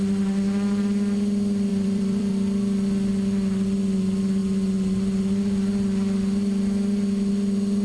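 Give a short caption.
A multirotor drone's propellers spin up for takeoff.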